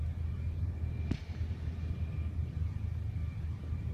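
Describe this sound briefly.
Steady low rumble of road traffic.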